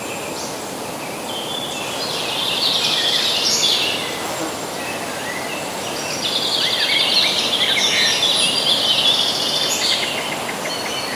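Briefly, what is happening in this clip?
Woodland songbirds singing, several overlapping songs of quick trills and chirps coming in bursts, over a steady background hiss.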